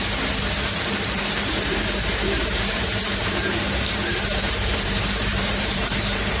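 Chopped tomatoes and onions sizzling in oil in a frying pan: a steady, even hiss.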